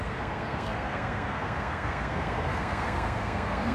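Steady vehicle rumble with no distinct events.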